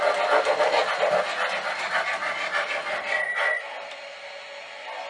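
O-gauge MTH Rail King Pennsylvania 2-8-0 model steam locomotive running with its Proto-Sound 2.0 steam chuffing and wheel noise on the track. A short high squeal comes just before it stops about three and a half seconds in, and after that a quieter steady hum.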